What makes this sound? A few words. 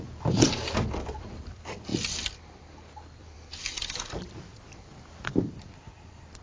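boat splashing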